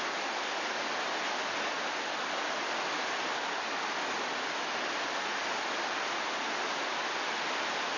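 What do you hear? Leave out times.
Steady rush of water from a cascade on the Köprü River: an even, unbroken noise of water pouring over rocks.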